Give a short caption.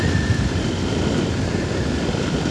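Hero Xtreme 160R's single-cylinder engine running at a steady cruise of about 68 km/h, with wind rushing over the microphone.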